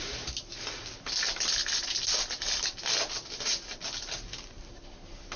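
Foil wrapper of a Panini Contenders football card pack being crinkled and torn open by hand: an irregular run of crinkling rustles.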